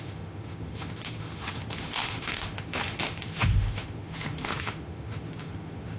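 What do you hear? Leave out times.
Foil trading-card pack wrappers being torn open and crinkled, with cards rustling in the hands.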